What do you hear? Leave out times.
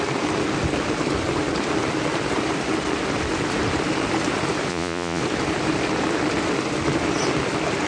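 Steady heavy rain falling on a dirt road and roadside plants, with runoff water streaming across the road.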